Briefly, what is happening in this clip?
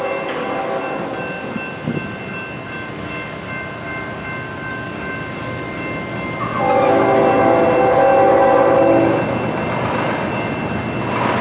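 Norfolk Southern freight locomotive's air horn blowing for a grade crossing as the train approaches: several long blasts with a couple of short ones, getting louder. Under them the train's rumble builds and a crossing signal's bell rings.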